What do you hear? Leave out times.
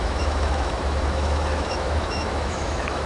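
Outdoor ambience: assorted birds calling and chirping now and then over a steady low rumble.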